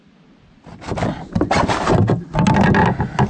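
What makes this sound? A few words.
rummaging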